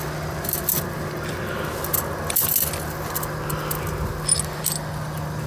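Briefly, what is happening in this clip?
Small metallic clinks and taps from a ground-rod clamp being fitted onto a grounding rod with bare copper ground wire.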